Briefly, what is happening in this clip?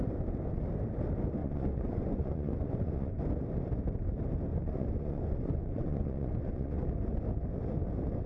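Honda CB500X motorcycle on the move: steady, loud wind rumble on the action camera's microphone, with the bike's engine and road noise blended into it.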